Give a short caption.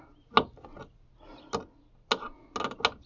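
Wrench working on the fasteners of a car door's hardware: a dozen or so sharp metallic clicks and taps at uneven intervals, some in quick pairs.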